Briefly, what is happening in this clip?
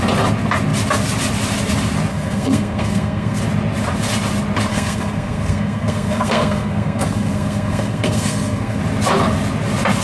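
Rummaging in an open refrigerator: a few short knocks and clatters as containers and shelves are moved.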